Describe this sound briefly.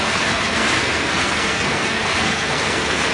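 Fully automatic horizontal hydraulic baler running: a loud, steady machine noise with an even hum from its hydraulic power unit and motor.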